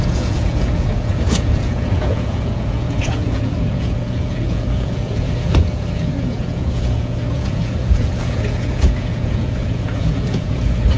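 Steady low mechanical rumble, with a few sharp knocks on top, the loudest about five and a half seconds in.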